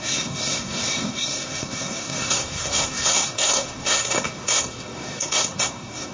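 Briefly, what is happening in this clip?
Small metal tools and items on a workbench being handled and a leather baseball glove rubbed, giving irregular clinks, scrapes and rustling in several short bursts.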